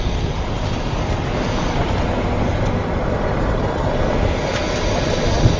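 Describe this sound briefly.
Steady rumble of a vehicle rolling over a cobblestone street, tyre and road noise with a couple of brief jolts.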